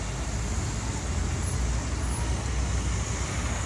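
Steady city-street traffic noise: a low rumble of car and truck engines.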